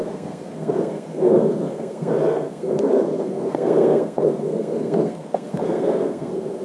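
A hiker's heavy breathing, swelling and fading about once a second, over footsteps on a gravelly dirt trail.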